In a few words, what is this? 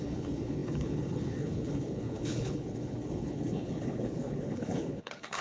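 room noise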